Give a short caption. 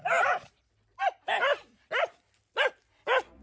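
Dogs in a fight, barking and growling at each other: a string of about ten short, sharp barks.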